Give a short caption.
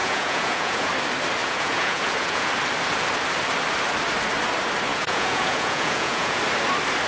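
Steady rain falling: an even, unchanging hiss.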